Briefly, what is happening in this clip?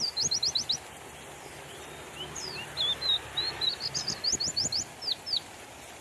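White-eye (pleci) singing in quick bursts of high, rapid chirping notes.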